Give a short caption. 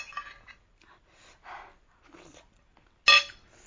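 Close-up chewing and crunching of chicken noodles, with scattered clicks of a metal fork against a plate.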